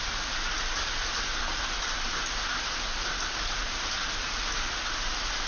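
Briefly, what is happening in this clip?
Steady rain on a tin roof: an even hiss of rainfall with many separate drops tapping sharply on the metal at irregular moments.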